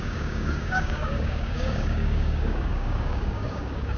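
Waterfowl calling in short, scattered calls over a steady low rumble.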